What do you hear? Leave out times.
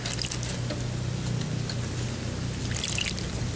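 A European robin bathing in a shallow metal tub of water.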